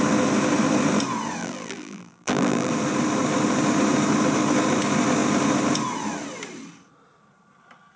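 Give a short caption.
Moulinex Masterchef 750 food processor motor running with an empty bowl, a steady hum.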